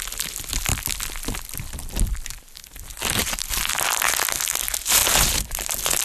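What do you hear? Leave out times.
Yellow slime mixed with foam balls being stretched, folded and squeezed by hand: dense, irregular crackling and crunching as the slime tears and the beads pop, coming in waves as the hands work it.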